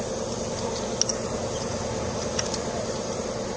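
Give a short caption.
Steady mechanical hum of a running machine, with a few faint light clicks.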